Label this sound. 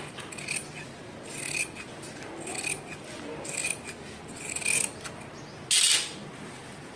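scissors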